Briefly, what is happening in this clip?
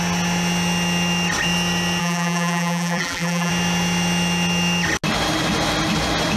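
Creality FDM 3D printer printing.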